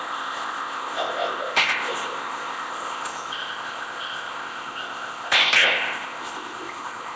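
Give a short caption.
Hard clacks of carom billiard balls from another table in a quiet hall.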